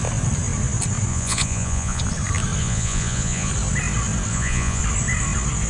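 Steady high-pitched drone of insects, with a few faint clicks and a low background rumble.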